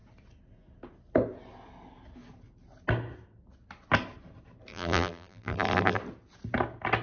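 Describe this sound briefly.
A deck of tarot cards being shuffled by hand.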